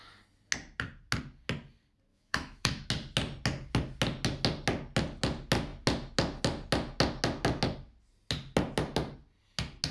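Claw hammer tapping panel pins through small wooden spacer fillets into the pine base rail between stair spindles. A few separate taps, then a long quick run of light strikes at about five a second, a short pause, then two shorter runs.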